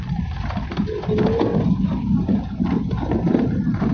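Passenger train running, heard from inside the coach through an open window: a dense low rumble with frequent irregular knocks from the wheels and carriage.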